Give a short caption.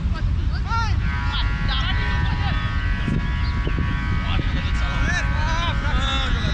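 Distant voices of footballers calling out across an open pitch, heard as short scattered calls over a steady low rumble.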